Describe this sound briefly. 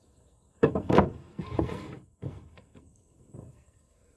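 Thin oak flooring strips clattering and scraping against one another as they are picked up and laid on a stack.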